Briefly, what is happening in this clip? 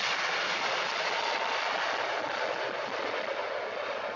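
Airbus A350-1000's twin Rolls-Royce Trent XWB-97 turbofans at takeoff thrust as the airliner rolls past on its takeoff run.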